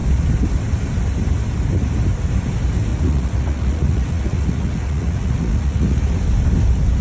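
Heavy, steady rain pouring down, with a dense low rumble underneath that never lets up.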